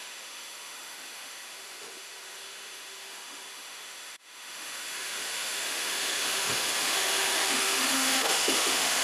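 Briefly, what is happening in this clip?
iRobot Roomba 637 robot vacuum running on a wooden floor, a steady whir of its suction motor and brushes.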